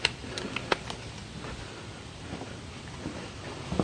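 A few light plastic clicks and taps within the first second or so from a hand handling a DeWalt 20 V power-tool battery pack and its USB adapter, over faint room tone.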